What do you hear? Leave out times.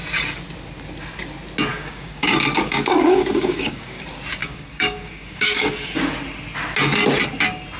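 A spoon stirring and scraping chicken curry in a metal pot, with irregular scrapes and clinks against the pot's sides.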